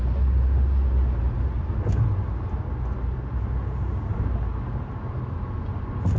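Road noise heard from inside a car driving at highway speed: a steady low rumble of tyres and engine, heavier for about a second near the start, with two short knocks, one near the middle and one near the end.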